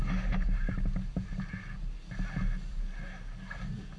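Camera handling noise: a low rumble with irregular rustling and light knocks as a GoPro on a handheld pole is moved about, loudest in the first second or so and easing off after.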